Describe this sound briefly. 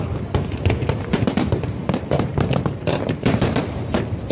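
Aerial fireworks display.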